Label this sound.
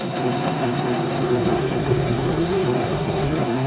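bandsaw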